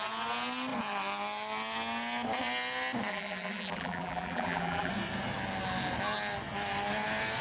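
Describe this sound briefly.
Slalom race car's engine under hard acceleration.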